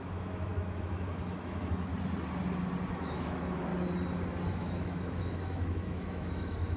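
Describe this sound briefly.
Caltrain commuter train passing close by: bilevel coaches rolling past.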